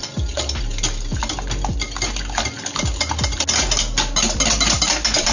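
Metal wire whisk beating eggs with sugar, salt and baking powder in a glass bowl: a fast, steady rattle of the wires clicking against the glass, growing denser and louder near the end.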